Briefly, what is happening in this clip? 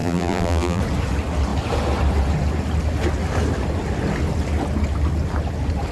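Wind rumbling on the microphone over the wash of sea waves, steady throughout.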